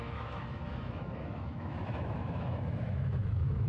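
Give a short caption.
Jet airplane passing.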